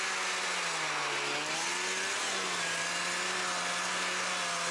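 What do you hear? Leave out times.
Two-stroke snowmobile engine running hard under load while breaking a trail through deep snow, its revs dipping and climbing back several times.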